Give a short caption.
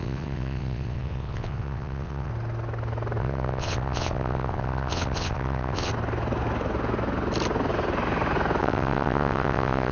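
Helicopter running on the ground with its rotors turning: a steady low engine-and-rotor drone that builds gradually.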